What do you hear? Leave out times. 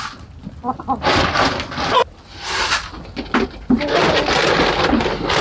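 Domestic hens clucking, mixed with irregular bursts of rustling and scuffing.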